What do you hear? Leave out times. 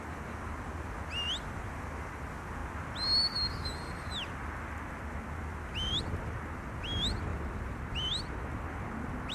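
Sheepdog handler's whistle commands to a working border collie: runs of short, quickly rising whistles, and several longer whistles that rise, hold a steady note and drop away.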